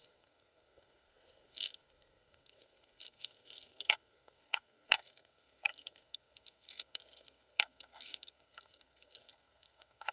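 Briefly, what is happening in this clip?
Via ferrata climbing gear clinking and scraping against a steel safety cable and rock, heard as irregular sharp metallic clicks and short scrapes.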